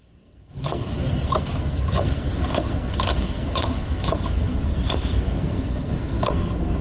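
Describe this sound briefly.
Kitchen knife finely chopping a shallot on a wooden cutting board.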